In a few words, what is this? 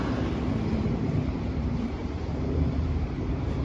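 bus engine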